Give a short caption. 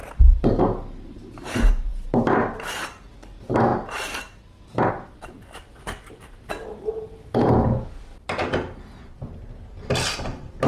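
Hand-tool work on a rusty reel mower: a socket ratchet wrench turned in short strokes.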